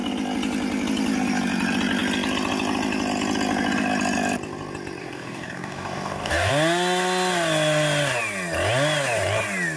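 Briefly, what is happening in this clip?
Two-stroke gas chainsaw running steadily while a felled tree is bucked into logs.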